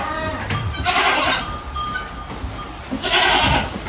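Goat kids bleating three times, with faint knocks of their hooves on the barn floor as they run and hop.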